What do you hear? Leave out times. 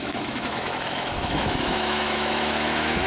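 O.S. Max .75 two-stroke glow engine of an RC model plane, held on the ground, idling.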